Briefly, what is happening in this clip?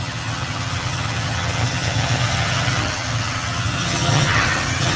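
Turbocharged Toyota Land Cruiser 60-series engine revved hard in many quick up-and-down bursts as the truck works through deep mud.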